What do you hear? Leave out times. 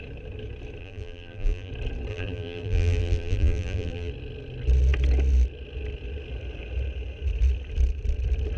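Wind buffeting and road rumble picked up by a camera on a moving bicycle, steady throughout.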